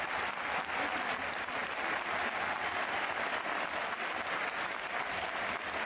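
Stadium crowd of football supporters applauding, a continuous mass of clapping.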